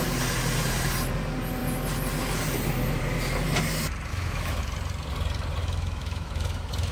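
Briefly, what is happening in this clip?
The diesel engine of a JCB 3DX backhoe loader running steadily while it digs and loads mud.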